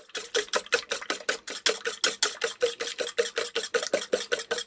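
Metal wire whisk beating an egg mixture in a nonstick saucepan: fast, even strokes, about nine a second, the wires clattering against the pan, which rings with a steady tone under them.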